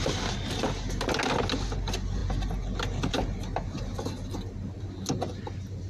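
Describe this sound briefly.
Scattered plastic clicks, knocks and rattles as the lower dashboard trim panel under the steering column is handled and its wiring connectors are unplugged.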